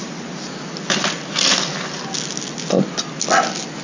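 Hard plastic fishing lures with metal treble hooks being handled and set down on a table: a few light clicks and rattles.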